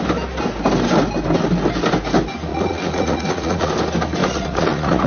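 Thin copper refrigeration tubing clinking, scraping and rustling as coils of it are handled and threaded through one another, with many small clicks. A low, evenly pulsing hum runs underneath.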